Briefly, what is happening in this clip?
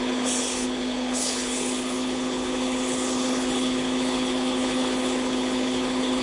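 Parkside PKZ 80 C5 compact air pump's piston compressor switching on abruptly and running continuously with a steady, loud mechanical hum. Its pitch shifts slightly a few times, and a few short clicks and hissy bursts sit on top.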